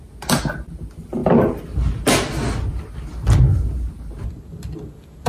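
Handling noise on a desk as a phone camera is set down beside a laptop: a few soft knocks, the loudest about one and a half seconds in, and a brushing rustle, then a few light clicks near the end.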